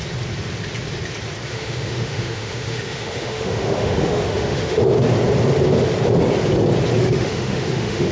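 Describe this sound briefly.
Thunder from close lightning strikes over steady heavy rain.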